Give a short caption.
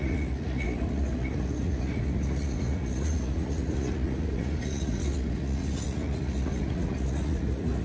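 A freight train of boxcars rolling past close by: a steady heavy rumble of steel wheels on rail.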